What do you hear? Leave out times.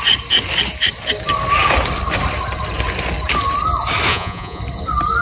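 Rubber-tapping knife shaving bark along the tapping cut of a rubber tree.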